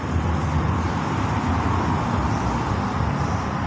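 Steady road traffic noise from a busy main road, swelling as a vehicle passes close by around the middle.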